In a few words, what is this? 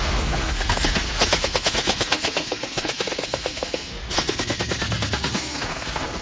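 gunfire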